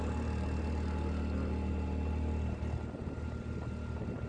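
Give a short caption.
Tuk tuk under way, its motor running with a steady low note and road and wind noise.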